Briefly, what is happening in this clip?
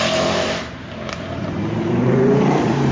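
Sports car engines revving and passing close by, their pitch sweeping up and falling away several times.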